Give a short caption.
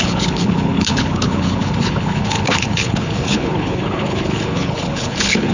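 Kitchen knives cutting chunks off crisp white fruit held in the hand, with several sharp clicks as the blades snap through and pieces drop into a steel bowl of cut fruit.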